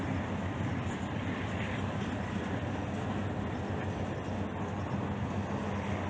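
Freight train cars (covered hoppers, tank cars, a flatcar) rolling past: a steady rumble of steel wheels on the rails.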